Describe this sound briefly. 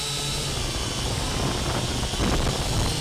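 Syma X8C quadcopter's four brushed motors and propellers whirring loud and close, the pitch shifting several times as the throttle changes.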